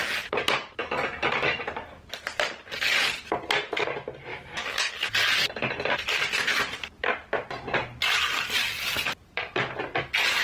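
Black metal wire shoe-rack parts (IKEA SKOSTALL) clinking and rattling against each other and the floor while their paper packaging is pulled off and crumpled, in short irregular bursts with sharp clicks.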